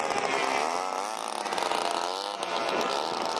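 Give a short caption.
Engines of giant-scale radio-controlled warbird model planes running in flight, the note rising and falling in pitch as the planes pass and turn through their manoeuvres.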